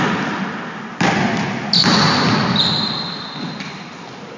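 Basketball bounced hard on a gym floor, three dribbles a second or less apart, each bounce echoing in the hall.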